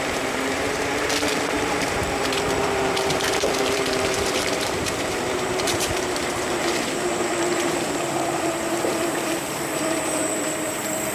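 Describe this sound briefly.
Steady whine of a small motor moving along a paved trail.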